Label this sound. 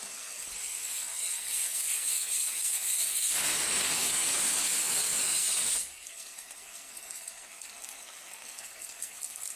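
pressure cooker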